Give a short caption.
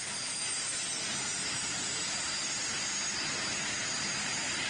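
Alpha Jet trainers taxiing, their twin Larzac turbofan engines giving a steady high-pitched whine over a continuous rush of jet noise.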